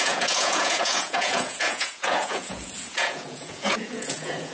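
Christmas tree stand being cranked tight around the trunk: a rapid run of ratcheting clicks for about two seconds, then a few single clicks.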